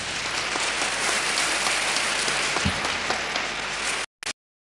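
Audience applauding as a live guitar piece ends, a dense crackle of many hands clapping. The applause cuts off abruptly a little over four seconds in.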